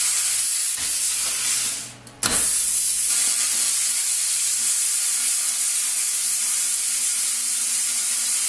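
HTC Cutmate 20 plasma cutter's arc hissing steadily as the torch cuts through steel sheet. The hiss stops briefly about two seconds in, then starts again sharply and runs on.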